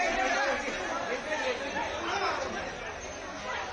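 Several people's voices talking and calling out over one another, loudest in the first second.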